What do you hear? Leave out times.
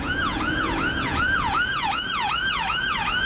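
Two-tone UK ambulance siren on a Volkswagen Tiguan rapid response car: a slow wail falling and rising.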